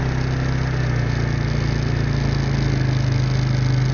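Off-road vehicle's engine running at a steady pitch while under way, with a dense crackling, rattling noise over it from the ride over rough trail ground.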